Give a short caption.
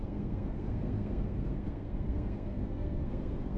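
Lifan KPM 200's single-cylinder engine running steadily at cruising speed, under heavy wind and road noise.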